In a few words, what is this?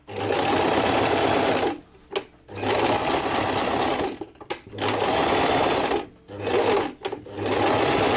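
sewing machine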